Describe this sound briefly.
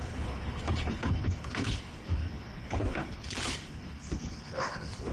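Sharp knocks and cracks of a hand tool working the old door frame loose at the top of the doorway.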